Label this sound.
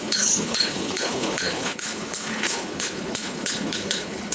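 hammer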